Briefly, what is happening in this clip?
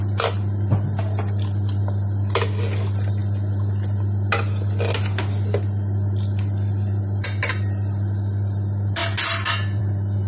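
A metal spoon and ladle knocking and scraping against a soup pot while the soup is stirred.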